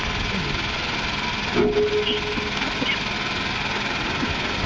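Loud steady outdoor noise of a rally crowd with a vehicle engine running, and a short steady tone about two seconds in.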